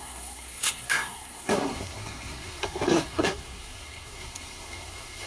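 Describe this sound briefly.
Metal tools and engine parts clinking and knocking as they are handled.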